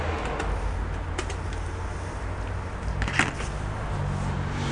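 A few small handling clicks over a steady low hum, the sharpest click about three and a half seconds in, then a low humming tone coming in near the end.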